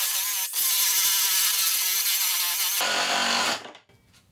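Cheap cordless angle grinder with a thick grinding disc grinding a flat steel bar: a loud steady whine of the motor and disc against the metal, with a brief break just under a second in. Near the end the whine stops abruptly and the grinder goes quiet.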